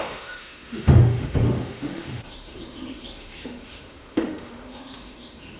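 A few knocks and clatter of pots and dishes, then small birds chirping in quick, repeated short notes, with one sharp knock partway through.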